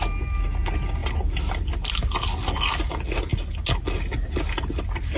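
Close-miked chewing of a breaded mozzarella stick, with soft crunches and a few sharper clicks scattered through.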